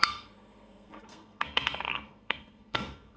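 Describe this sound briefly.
Blacksmith's hand hammer striking hot steel on an anvil.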